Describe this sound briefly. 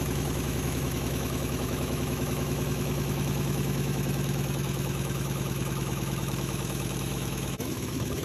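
Spin tub of a Von 10 kg twin tub washing machine spinning a wet duvet.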